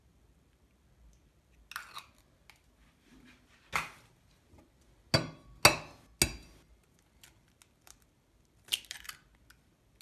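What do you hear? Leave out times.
Raw eggs cracked against the rim of an enamel steel bowl.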